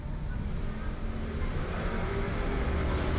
walking on the Road, Walking across the different streets, Environmental sounds, Traffic Sound, Motorcycle Sound, Pedestrian, Clammy cloudy, Binaural recordings, Zoom H4n+ Soundman OKM II
Zhongshan District, Taipei City, Taiwan, 10 February 2014